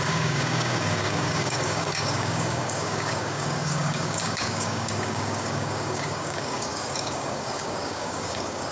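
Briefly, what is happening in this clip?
Scattered metallic clicks and clinks of a wrench and a steel crank puller being worked into a bicycle crank arm.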